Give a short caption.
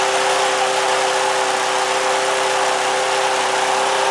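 Toro Recycler 22-inch mower's small single-cylinder four-stroke engine running.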